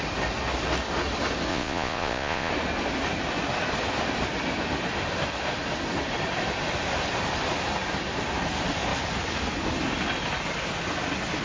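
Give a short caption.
Norfolk Southern freight train's cars, boxcars, tank cars and covered hoppers, rolling past on the rails, a loud, steady noise of steel wheels and rattling cars.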